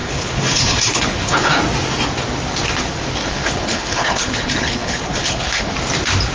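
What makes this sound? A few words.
snipping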